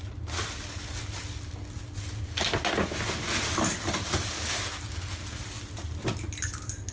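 Tissue paper and a glossy paper gift bag rustling and crinkling as the bag is rummaged through and the tissue pulled out, busiest from about two and a half to four and a half seconds in.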